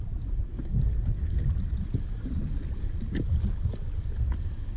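Wind buffeting the microphone: a loud, uneven low rumble that rises and falls in gusts, with a few faint clicks.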